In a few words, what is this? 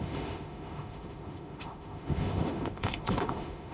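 insects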